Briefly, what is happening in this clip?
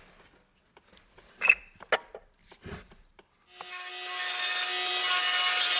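Handheld rotary tool with a conical burr grinding the edges of a cast metal motor frame.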